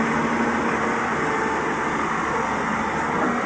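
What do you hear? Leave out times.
Steady hum of distant engines from the road construction works beside the bridge: machinery and traffic running with no single event standing out.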